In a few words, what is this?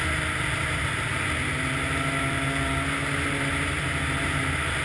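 snowmobile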